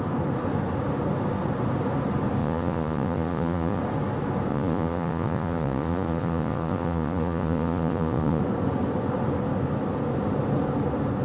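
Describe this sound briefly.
Steady road noise of a car driving: tyre rumble and engine noise holding an even level throughout.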